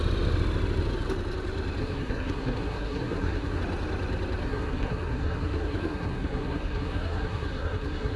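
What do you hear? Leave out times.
Honda NC750X motorcycle's parallel-twin engine running at low revs with an even pulse while the bike rolls slowly.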